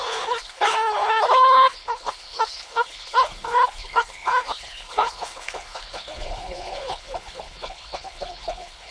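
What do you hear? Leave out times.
Chickens.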